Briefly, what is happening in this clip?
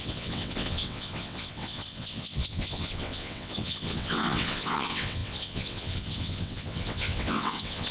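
Two dachshunds playing rough.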